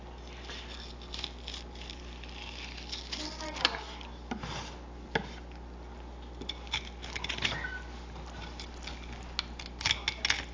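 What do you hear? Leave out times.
Fillet knife cutting through a yellowtail snapper on a wooden cutting board: scattered small clicks, taps and scrapes of the blade on the board and the fish, over a steady low hum.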